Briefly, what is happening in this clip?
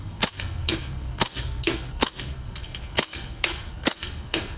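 KWA MP7 gas-blowback airsoft submachine gun running on propane and firing semi-automatic.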